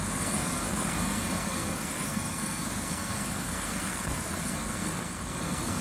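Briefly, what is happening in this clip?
Medical helicopter running on the ground.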